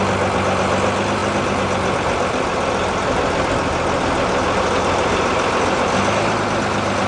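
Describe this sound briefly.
Small river ferry boat's engine running steadily under way, with water and wind rushing past.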